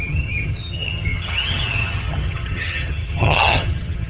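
Birds singing short chirping phrases in the first half over a steady low rumble, then a short breathy burst near the end.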